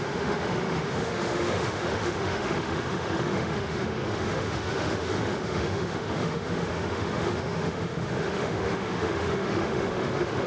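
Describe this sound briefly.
Long intermodal freight train passing at speed, led by a BLS Cargo class 486 electric locomotive: steady rolling noise of steel wheels on the rails as the container and tank wagons go by one after another.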